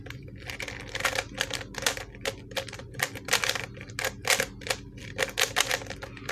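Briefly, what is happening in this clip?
ShengShou 3x3 speed cube being turned fast by hand through a solve: a dense, irregular stream of plastic clicks and clacks as the layers snap round. The cube is a stiff-turning one.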